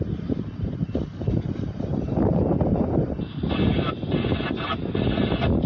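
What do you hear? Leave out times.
Wind buffeting the microphone with a gusty low rumble.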